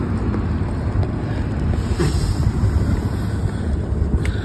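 Wind buffeting the microphone of a phone carried on a moving bicycle: a steady low rumble, with a few faint clicks from the bike.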